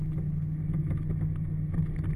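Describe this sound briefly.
Toyota Hilux 4WD engine running steadily at low speed, heard from inside the cabin, with frequent knocks and rattles as the vehicle crawls over a rough dirt track.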